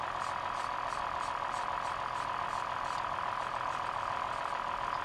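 2003 Toyota Highlander V6 idling steadily with a light, regular ticking, misfiring on one cylinder because of a failed ignition coil.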